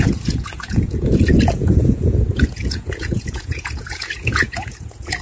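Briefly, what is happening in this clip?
Water sloshing as a hand stirs it around in a plastic drum, mixing pesticide into the spray water.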